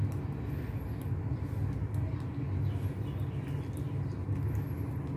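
Steady low background rumble, with faint small clicks and rustles from handling and untwisting the wire pairs of a stripped Ethernet cable.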